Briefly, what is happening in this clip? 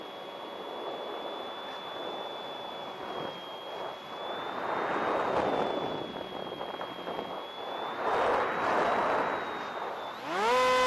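Wind rushing over the wing-mounted camera of a Bixler v1.1 foam RC plane, swelling and fading repeatedly as the plane glides and banks.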